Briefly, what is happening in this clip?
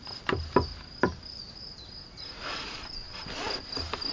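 Crickets chirping in a steady, fast-pulsing high trill. Early on, three bursts of rapid knocking are the loudest sound, each a quick series of sharp hits.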